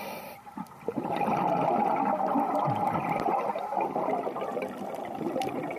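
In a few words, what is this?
scuba bubbles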